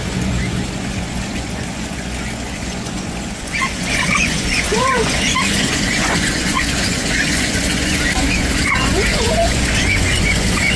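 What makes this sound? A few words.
duck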